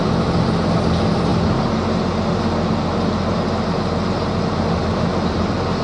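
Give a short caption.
Truck-mounted borewell drilling rig's engine running steadily.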